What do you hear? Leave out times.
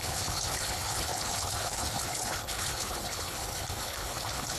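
Donuts frying in hot oil.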